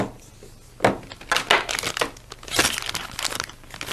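Packaging being handled, crinkling and rustling, with a few sharp clicks and knocks from cables and accessories being picked up. A louder burst of crinkling comes near the end.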